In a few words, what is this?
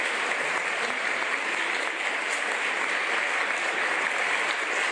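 applause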